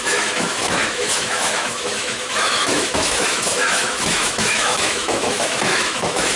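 Gloved punches and kicks landing in a full-contact sparring exchange: an irregular run of dull thuds and slaps, the sharpest about half a second in and again about five and a half seconds in.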